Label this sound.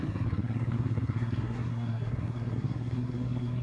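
engine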